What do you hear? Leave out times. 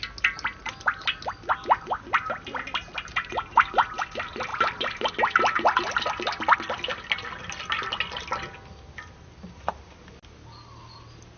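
Soybean oil being poured in a thin stream into a stainless steel pan: a rapid patter of small splashing clicks that grows.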